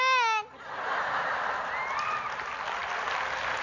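Studio audience applauding steadily, starting about a second in, just after a brief high-pitched exclamation.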